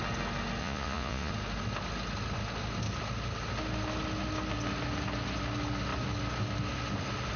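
Steady engine and road rumble inside a moving truck's cab.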